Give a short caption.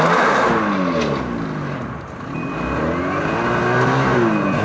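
Ski-Doo 600 HO E-TEC two-stroke twin engine running at low speed, its revs rising and falling in repeated short blips as the snowmobile is driven slowly.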